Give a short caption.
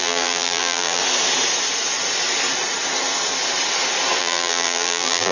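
CNC plasma cutter's torch cutting sheet steel: a loud steady hiss of the plasma arc and its compressed air.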